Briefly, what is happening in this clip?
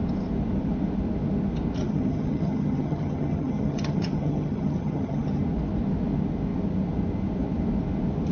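A steady low drone throughout, with scattered short metallic clicks as a steel pick scrapes in a threaded radiator bolt hole and works a coil of thread insert loose.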